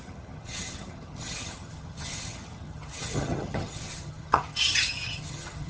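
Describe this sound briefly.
Metal tools and engine parts being worked by hand.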